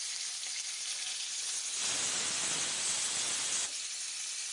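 Fish pieces frying in hot oil in a kadai, a steady sizzle. About two seconds in the sizzle grows louder for a couple of seconds as more pieces go into the oil, then settles back.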